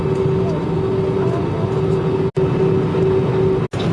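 Steady jet airliner cabin noise on the ground: a low rumble with a constant humming tone. It cuts out for an instant twice, about two and a half and about three and a half seconds in.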